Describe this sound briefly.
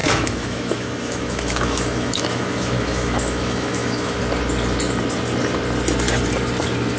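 A metal fork scraping and clicking against a foil-lined pizza pan a handful of times, over a steady background hum and hiss.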